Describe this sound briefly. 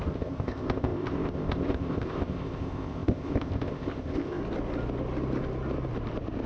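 Yamaha Fascino scooter's single-cylinder engine running under way.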